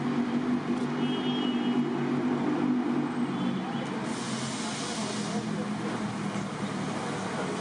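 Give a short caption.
Busy street traffic: a motor vehicle's engine hums steadily.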